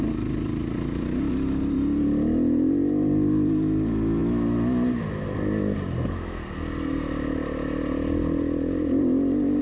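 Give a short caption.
Dirt bike engine being ridden along a trail, revving up and dropping back again and again as the throttle is opened and closed, with brief lulls where it backs off.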